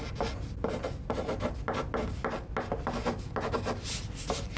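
Graphite pencils scratching on paper: a quick, uneven run of short drawing strokes, several a second.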